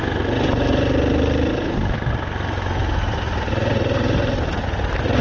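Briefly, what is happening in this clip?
Off-road motorcycle engine running as the bike is ridden, its pitch rising and falling with the throttle.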